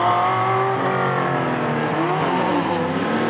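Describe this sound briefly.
1965 Ford Shelby GT350's 289 V8 at racing speed, its pitch climbing again and again under acceleration and dropping back on gear changes and braking.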